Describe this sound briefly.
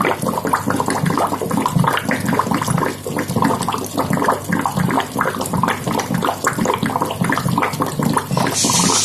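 Aquarium bubbler gurgling steadily, a rapid, irregular stream of bubbles popping and splashing at the water.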